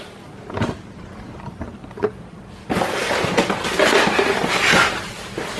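Packaging being handled: a couple of light knocks against cardboard, then plastic wrapping crinkling and rustling from about halfway as the fan's plastic-wrapped motor is lifted out of its box.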